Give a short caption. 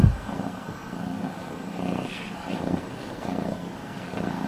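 Kitten purring close to the microphone, swelling and fading with each breath.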